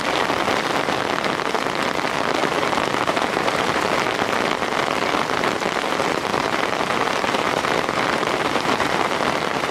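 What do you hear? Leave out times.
Heavy rain pouring down steadily, an even hiss of dense raindrops.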